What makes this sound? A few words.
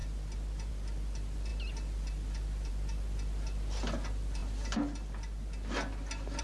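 clock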